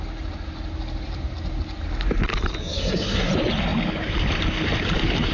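A hooked snakehead splashing and thrashing at the water surface, in irregular bursts starting about two and a half seconds in, over a steady low rumble of wind on the microphone.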